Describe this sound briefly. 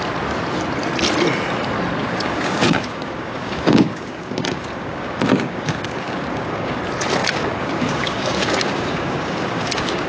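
Choppy bay water lapping against a kayak hull, steady throughout, with a few short knocks and splashes now and then.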